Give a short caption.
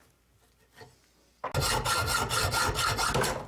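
Hand hacksaw cutting through an aluminium plate held in a bench vise: rapid rasping strokes with a steady ringing tone over them.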